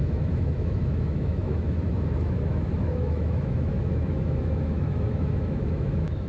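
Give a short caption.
Jet airliner's engines at takeoff power heard from inside the cabin, a steady roar with deep rumble through the takeoff roll and climb-out.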